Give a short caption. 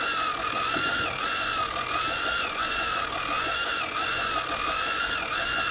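Small electric air compressor on an RC Scania wrecker model, running to work its air dampers.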